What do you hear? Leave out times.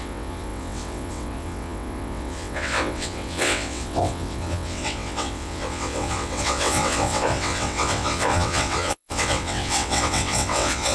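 Metal wire whisk stirring and clinking against a glass mixing bowl, with scattered sharp clinks and taps of kitchenware.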